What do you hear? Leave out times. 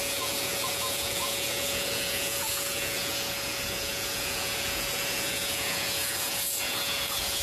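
Bench vacuum running steadily, its motor holding one steady whine over the hiss of rushing air. Brief louder rushes and clatters.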